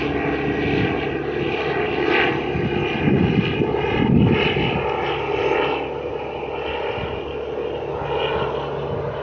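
A steady motor drone with several held tones, loudest around the middle and easing off in the second half, and a light click near the end as a putter strikes a golf ball.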